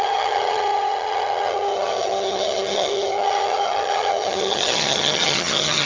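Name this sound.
steam locomotive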